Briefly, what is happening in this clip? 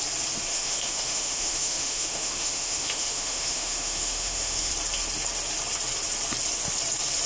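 Sliced onions and whole spices frying in oil in a non-stick wok: a steady, gentle sizzle with scattered small pops.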